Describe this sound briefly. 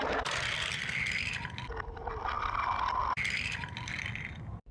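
Wooden toy train engines rolling along wooden track, their wheels rattling and scraping in two long runs.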